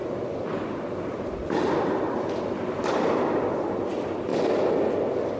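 Tennis ball struck by rackets in a rally on an indoor court: four sharp pops about a second to a second and a half apart, the first faint, each followed by a short echo off the hall.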